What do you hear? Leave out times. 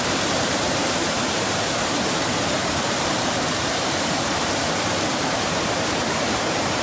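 River water rushing down a small cascade between boulders: a loud, steady rush of white water.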